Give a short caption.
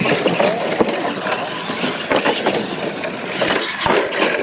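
R/C monster trucks running over a dirt obstacle course: whirring motors and gears with many sharp knocks and clatters as the trucks hit ramps and land jumps.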